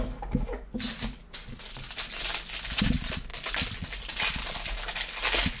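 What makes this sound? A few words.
plastic wrap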